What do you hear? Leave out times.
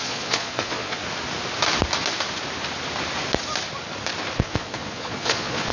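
New Year's fireworks and firecrackers going off all around: many sharp bangs at irregular intervals, some loud and close, over a steady crackle of more distant bursts.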